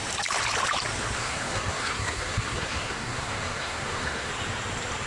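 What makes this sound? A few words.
water splashing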